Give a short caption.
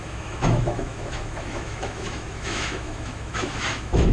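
A WEN 10-inch benchtop bandsaw being lifted and set down on top of a filing cabinet: three dull thumps.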